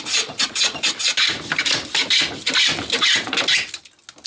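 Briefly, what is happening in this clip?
Hand smoothing plane shaving dense yellow cedar while cutting a scarf joint, in repeated short noisy strokes.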